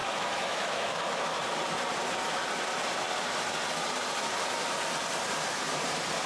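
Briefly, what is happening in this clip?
O gauge three-rail model passenger train running along the track: a steady, even rush of wheels rolling on the rails, with a faint steady whine.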